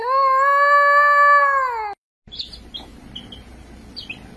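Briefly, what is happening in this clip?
Husky puppy howling.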